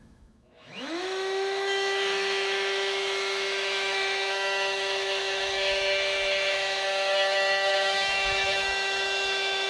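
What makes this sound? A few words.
router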